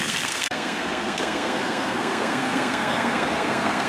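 Steady outdoor background noise with no distinct events, changing abruptly a little under half a second in.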